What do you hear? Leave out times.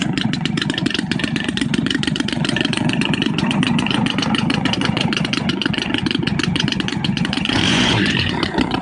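Engine of a large-scale radio-controlled Yak 54 model aeroplane running on the ground.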